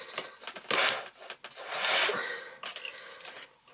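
Hands handling the plastic floor head of an upturned Miele upright vacuum, picking threads and debris off the brush roll: irregular plastic clicks and scraping, with two louder rustling stretches about one and two seconds in.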